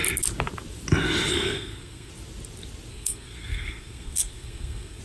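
Small parts of a miniature toggle switch clicking faintly as they are fitted back together by hand: a quick flurry of small clicks in the first second, then three sharper single clicks about a second apart. A soft breath is heard about a second in.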